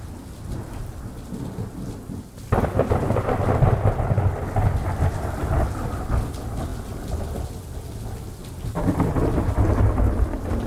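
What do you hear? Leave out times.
Thunderstorm with steady rain.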